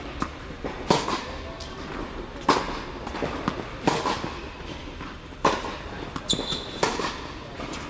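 Tennis balls struck by racquets in a groundstroke rally on an indoor hard court: sharp pops about every one and a half seconds, softer bounces between, each ringing briefly in the hall. A short high squeak of a shoe on the court about two-thirds of the way through.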